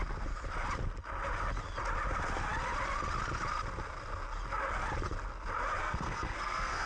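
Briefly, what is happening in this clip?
Onboard sound of a fast RC buggy: its motor whines up and down with the throttle over a constant rumble of tyres and chassis on asphalt, grass and paving.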